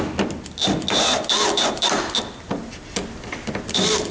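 Milwaukee Fuel brushless cordless drill run in many short stop-start bursts, its bit scraping out a bolt hole in a plastic wingtip adaptor.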